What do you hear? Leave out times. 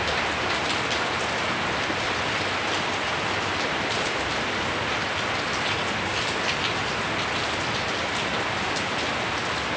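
Steady rain falling on a wet concrete yard and leafy plants: an even hiss dotted with many small drop taps.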